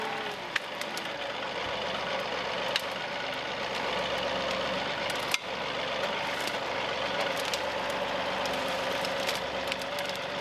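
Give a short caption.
John Deere 2038R compact tractor's diesel engine running steadily, its pitch rising and falling at times as the machine works, with occasional sharp knocks.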